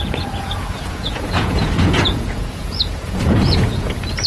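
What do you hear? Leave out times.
A box full of newly hatched ducklings peeping.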